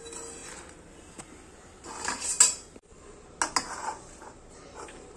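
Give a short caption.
A metal kitchen utensil clinking and scraping against a steel tawa and plate as a naan is handled.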